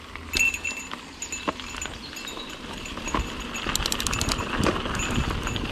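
Mountain bike rolling fast down a dirt and gravel track: tyres crunching, with rattles and clicks as the bike bounces over bumps. A low wind rumble and hiss build from about halfway as speed picks up.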